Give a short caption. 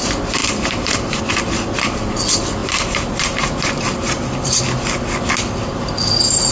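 Hand-twisted pepper grinder cracking peppercorns.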